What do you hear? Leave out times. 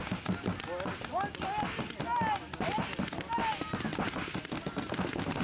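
Paintball markers firing in rapid, near-continuous strings of pops from several guns at once.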